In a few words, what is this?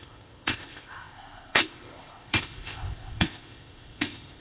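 knocking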